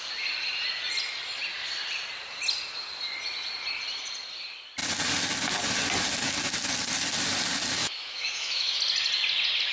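Diced onion sizzling in hot oil in a frying pan while a wooden spoon stirs it, with a couple of sharp knocks of the spoon. The loud sizzle starts suddenly a little after halfway, lasts about three seconds and cuts off abruptly.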